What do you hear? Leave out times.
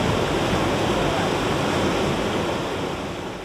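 Whitewater rapids rushing.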